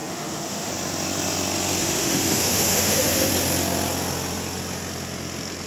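A road vehicle passing by: a hiss of tyres and motor swells to a peak about three seconds in, then fades as it moves away, over a steady low hum.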